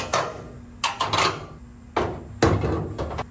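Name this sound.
metal clanking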